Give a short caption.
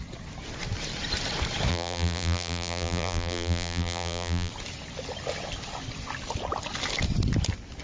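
Water splashing and sloshing.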